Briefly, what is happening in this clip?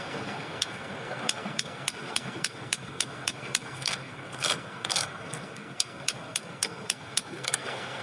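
Small pointed hand tool chipping and tapping at rock and packed dirt.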